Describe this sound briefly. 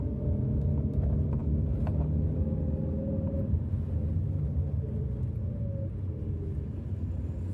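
A vehicle's engine running while driving, a low rumble whose pitch rises and falls with speed.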